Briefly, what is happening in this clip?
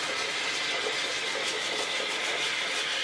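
Gas torch burning with a steady hiss as its flame heats a perforated steel basket of electrical contacts to melt the solder off the silver contact points.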